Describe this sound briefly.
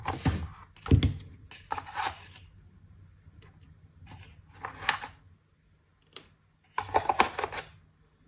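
Unboxing handling noise: metal clipless power-meter pedals turned in the hands and set down on a table with irregular knocks and clicks, and several longer stretches of rustling as packaging and printed papers are moved about.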